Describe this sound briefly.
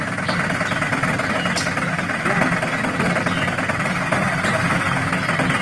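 Steady diesel-truck engine sound of a radio-controlled MAN dump truck under way, a continuous even running note with no revving.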